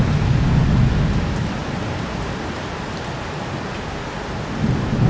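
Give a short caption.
Rainstorm: a steady hiss of heavy rain.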